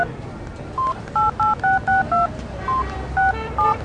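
Mobile phone keypad tones (DTMF) as someone keys in a text message: about a dozen short two-tone beeps in uneven runs, with short pauses between them.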